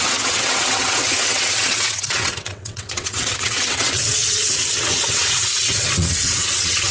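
Kitchen tap water running and splashing into a steel bowl in a stainless-steel sink as raw chicken and chicken liver are rinsed by hand; the flow stops briefly about two and a half seconds in, then runs again.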